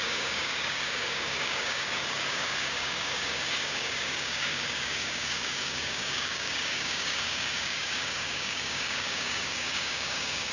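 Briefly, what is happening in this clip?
Ultra-high-pressure water jets, at up to 20,000 psi, from an automated lance blasting the outside of a heat exchanger tube bundle: a steady hiss of spray against the tubes, with a low steady hum underneath.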